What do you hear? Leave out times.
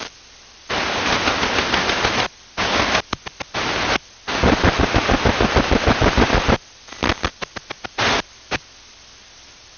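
Sony XDR-F1HD FM tuner stepped up the band through empty and weak channels: stretches of steady static hiss broken again and again by sudden short silences as the frequency changes.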